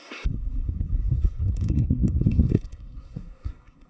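Wind buffeting a kayak-mounted action camera's microphone: an uneven low rumble that gusts and eases off about three seconds in, with faint light clicks above it. It is preceded in the first half second by the fading end of an electric guitar note.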